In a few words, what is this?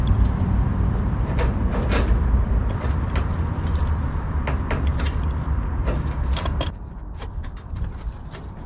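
rebar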